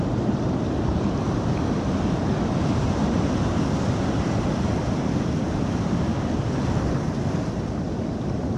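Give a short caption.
Ocean surf breaking and washing in close by, a steady rushing wash, with wind on the microphone.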